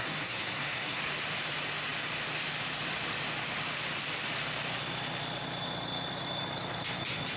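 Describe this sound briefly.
Farm truck's engine running under load as the truck slips in soft paddock ground, with the steady high-pitched whine of the diff lock, an annoying sound.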